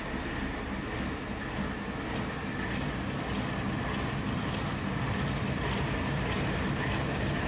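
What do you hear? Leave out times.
Diesel-electric locomotive approaching and passing close by, its engine rumble growing louder throughout.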